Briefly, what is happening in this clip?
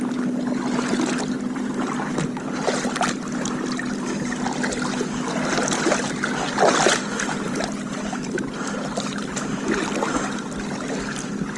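Boat motor running at a steady pitch, with wind and water noise over it.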